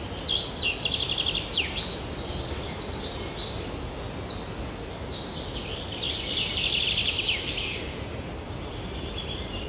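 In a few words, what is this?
bird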